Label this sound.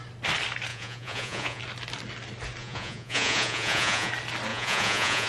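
plastic bag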